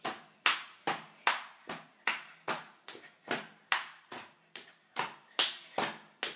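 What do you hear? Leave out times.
A child doing jumping jacks.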